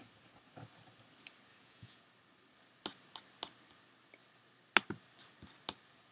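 Scattered clicks of a computer mouse as the pointer closes an image and selects files, the loudest about four and a half seconds in.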